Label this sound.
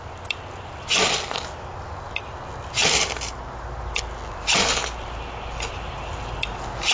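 ferro rod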